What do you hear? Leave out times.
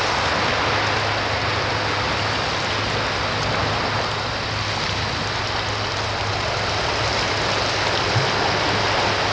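Small sea waves washing against shoreline rocks.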